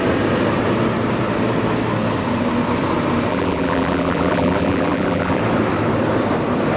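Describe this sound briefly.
Heavy diesel semi-truck engine idling steadily and loudly up close.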